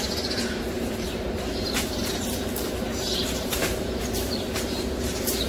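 Small birds chirping now and then over a steady low hum, with a few faint sharp ticks.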